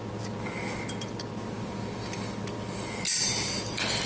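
Metal tools handled: a short, loud metallic clank about three seconds in as two pairs of locking pliers clamped on a steel washer knock together, with a few faint clicks before and after.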